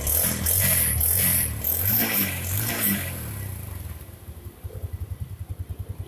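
Yamaha Jupiter Z's single-cylinder four-stroke engine revved up and down a few times for about three seconds, then settling into a steady idle at about eight beats a second. It runs a bit rough (brebet), which the mechanic puts down to the engine still being cold, with its carburettor not yet cleaned.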